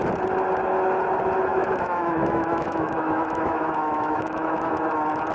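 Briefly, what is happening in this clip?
Rotax Junior Max 125cc single-cylinder two-stroke kart engine running hard at high revs.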